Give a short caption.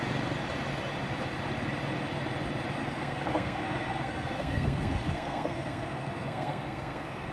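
Passenger train running on the rails, a steady noise of wheels and carriages that slowly fades as it moves away.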